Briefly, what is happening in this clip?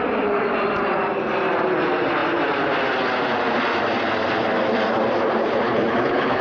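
Fighter jet flying low past: a loud, steady jet roar with a slow swirling sweep through it.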